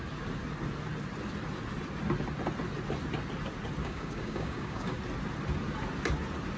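Handling of a plastic toy oven in its cardboard insert: light taps and rubbing, with one sharp click about five and a half seconds in, over a steady background hum.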